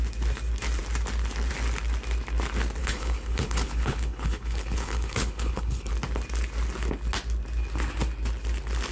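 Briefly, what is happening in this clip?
Plastic poly mailer bag crinkling as it is handled and pulled open by hand, with a few sharp snaps as the plastic tears.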